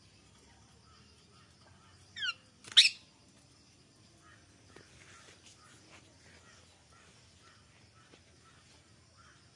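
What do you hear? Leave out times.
Indian ringneck parakeet calling.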